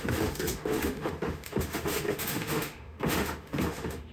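Things being handled in a cardboard box: irregular rustling, scraping and light knocks, going quieter near the end.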